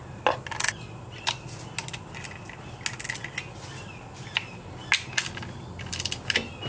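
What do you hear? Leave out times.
Hand socket ratchet clicking in short runs as engine cover bolts are driven in, with odd taps and clinks of the tool and socket.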